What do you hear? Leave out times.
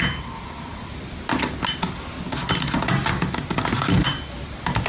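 Light, irregular plastic clicks and taps as a battery is pushed into a compact camera's battery compartment and its hinged door is handled.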